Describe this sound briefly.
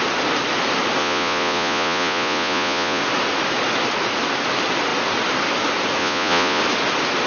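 Steady heavy rain falling, an even hiss with three brief louder swells.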